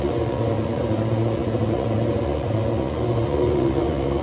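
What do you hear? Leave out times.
Sport motorcycle engine running steadily at the drag-strip start line, its pitch holding level.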